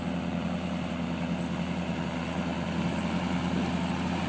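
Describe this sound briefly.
Oliver tractor engine running steadily while working a mounted corn picker through dry corn, growing louder as it comes closer.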